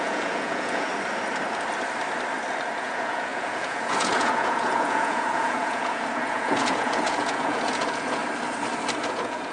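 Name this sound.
car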